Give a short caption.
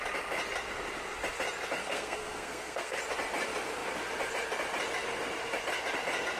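Electric commuter train running along the track, its wheels clicking again and again over rail joints.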